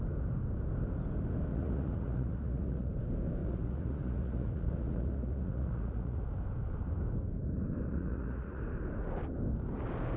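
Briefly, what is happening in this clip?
Loud, steady wind rushing over an action camera's microphone as a tandem paraglider flies through the air.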